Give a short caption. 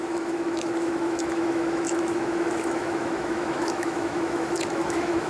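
Close-miked eating by hand: chewing and wet mouth smacks with many short sharp clicks, and rice and curry squished between the fingers. A steady low hum runs underneath.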